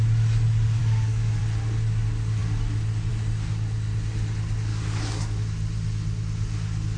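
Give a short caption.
Vehicle engine droning steadily, heard from inside the moving vehicle, over a faint hiss of heavy rain.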